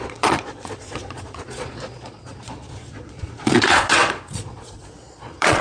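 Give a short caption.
Black Labrador panting rapidly as it plays, mixed with scuffs and knocks from the hard chew it grabs at and carries.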